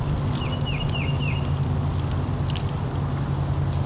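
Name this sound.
bird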